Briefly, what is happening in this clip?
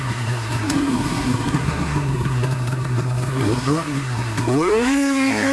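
Polaris Pro RMK 800 snowmobile's modified two-stroke engine with an SLP exhaust can, revving under throttle.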